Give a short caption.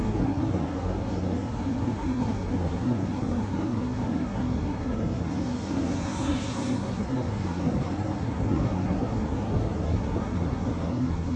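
Motorcycle engine running at a steady cruise, its drone mixed with wind and tyre noise on a wet road.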